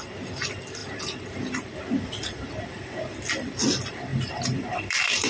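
Close-up mouth sounds of a person eating chicken and rice: soft wet chewing with small lip-smacking clicks, and a louder breathy burst about five seconds in.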